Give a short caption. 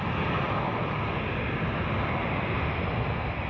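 Airbus A320-200's twin jet engines at taxi power.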